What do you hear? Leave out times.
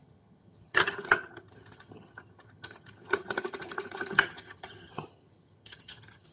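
Aluminium clutch hub and clutch basket of a Kawasaki Ninja two-stroke engine clinking and rattling as they are worked together by hand.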